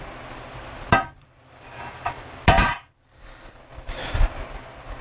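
Steel pry bar clanking against metal: two sharp knocks about a second and a half apart, the second ringing briefly, then a fainter knock.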